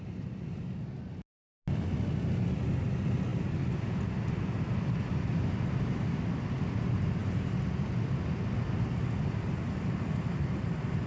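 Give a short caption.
Steady low rumble of tyres and engine heard from inside a car cruising on a motorway. It is louder while the car runs through a road tunnel.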